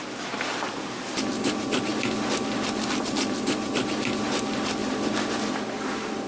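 A quick run of light, irregular clicks, about three or four a second, starting about a second in and stopping about five and a half seconds in, two of them sharper than the rest, over a faint steady hum.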